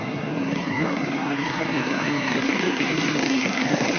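A small engine running steadily amid street noise.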